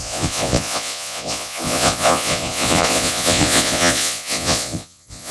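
Packaging being handled: a cardboard box flap and plastic and paper packing wrap crinkling and rustling in irregular crackles as a wrapped item is pulled out. The handling briefly stops just after the fifth second.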